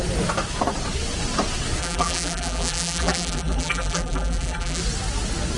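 Tomatoes and peppers sizzling in oil in a steel frying pan over a gas burner with a steady low rumble. A handful of short metal clinks come as the pan is tossed and knocked against the burner ring.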